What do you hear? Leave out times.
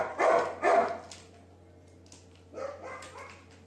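A dog barking.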